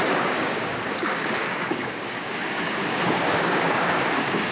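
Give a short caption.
Small waves washing in shallow water at the shore, with wind buffeting the microphone.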